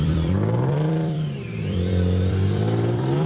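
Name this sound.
truck engine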